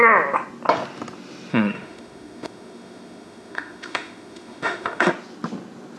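A can of spinach being worked open by hand: a short strained grunt near the start, then scattered metallic clicks and taps, the sharpest about four and a half seconds in, with another short vocal strain near the end.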